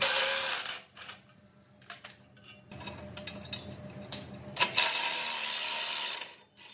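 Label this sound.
metal parts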